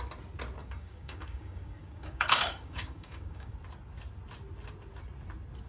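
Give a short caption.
Light, irregular metallic clicks and taps as the blade guard and arbor fittings of a miter saw are handled to take the blade off.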